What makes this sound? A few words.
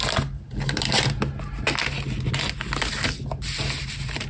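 packets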